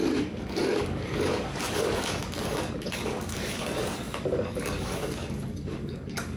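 A person chewing food close to the microphone, with soft crunching and a steady rhythm of chews.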